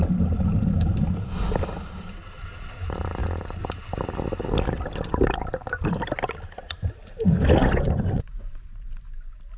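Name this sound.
scuba bubbles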